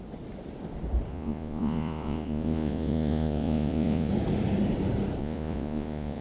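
Ocean surf breaking and washing against a rock ledge, with wind buffeting the microphone. Right at the start a man's short exclamation falls in pitch, and a brief vocal sound follows about one and a half seconds in.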